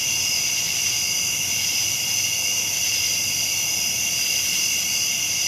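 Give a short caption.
Night chorus of crickets and katydids (cha chas), a steady high trilling made of several insect songs at different pitches.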